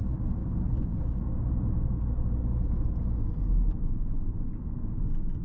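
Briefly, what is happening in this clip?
Inside the cabin of a 2001 Mini One R50, its 1.6-litre four-cylinder petrol engine pulls away and accelerates through the gears of its five-speed manual.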